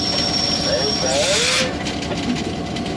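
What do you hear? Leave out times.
Diesel locomotive horn sounding a series of single-note blasts, mostly short.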